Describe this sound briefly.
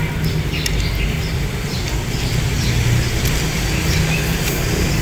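Small kitten crunching dry kibble: scattered light crackling ticks over a steady low outdoor rumble.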